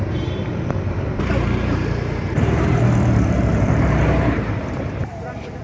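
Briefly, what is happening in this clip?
Busy street noise with motorbikes and traffic passing and indistinct voices. The sound shifts abruptly several times.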